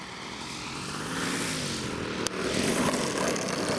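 Radio-controlled aerobatic model plane's engine and propeller running, growing louder as the plane comes in to land. A sharp click about halfway through as it touches down on the grass.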